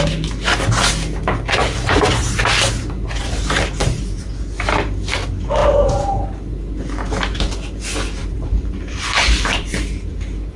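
Paper pages of a handmade junk journal being turned and handled: a string of short rustles and flicks, roughly one a second, with a sharper flick just before the end.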